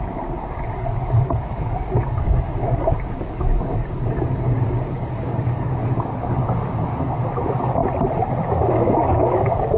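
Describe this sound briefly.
Muffled underwater sound of river current picked up by a camera held below the surface.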